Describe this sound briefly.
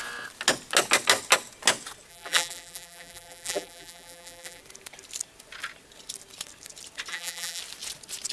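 Foam backer rod being worked by hand into a gap under a wooden sill plate.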